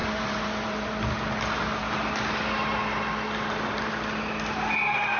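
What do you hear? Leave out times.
Ice rink ambience with a steady low hum.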